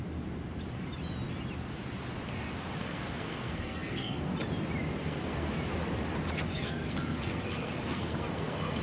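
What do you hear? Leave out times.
Outdoor ambience: birds chirping in short scattered calls over a steady low background rumble.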